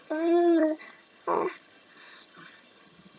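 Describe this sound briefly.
A young baby cooing.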